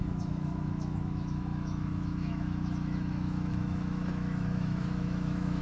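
A steady engine drone with a low, even hum, overlaid by scattered short high chirps.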